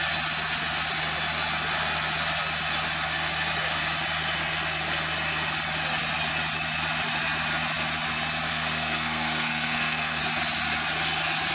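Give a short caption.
TimberKing 2000 portable bandsaw mill sawing a cant of Elaeocarpus grandis: the engine runs steadily under load as the band blade cuts along the board, a steady engine hum under a dense high hiss of sawing.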